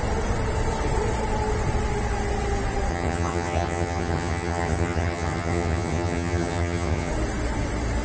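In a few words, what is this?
electric train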